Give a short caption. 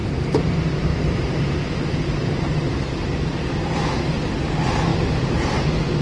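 Steady road noise heard inside a moving car.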